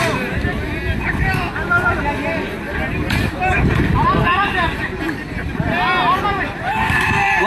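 Sharp slaps of hands striking a volleyball during a rally, the loudest about three seconds in, over a steady murmur of spectators' and players' voices.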